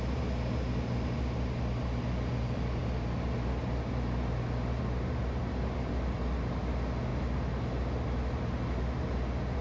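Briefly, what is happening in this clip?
Cabin drone of a de Havilland Canada Dash 8-100 turboprop in flight, recorded at the window beside the propeller.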